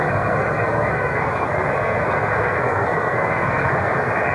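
Water pouring over a small weir into a stream pool: a steady rush with a low rumble underneath.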